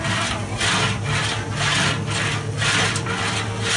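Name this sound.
frying pan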